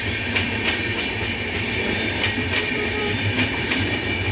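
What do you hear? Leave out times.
Indian Railways express train passing on electrified track.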